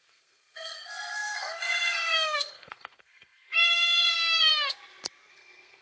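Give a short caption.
A young kitten meowing over and over, calling for its mother.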